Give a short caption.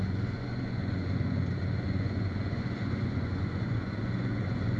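Off-road vehicle engine running steadily while riding along a gravel trail.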